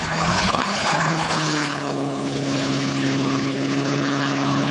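Rally car engine on a gravel stage, its revs shifting with gravel and road noise for the first couple of seconds, then held at one steady high note. It cuts off suddenly at the end.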